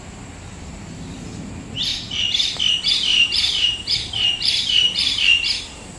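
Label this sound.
bird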